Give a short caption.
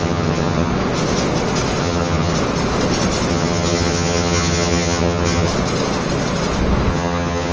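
Paintbrush scrubbing and dabbing paint onto the painting surface.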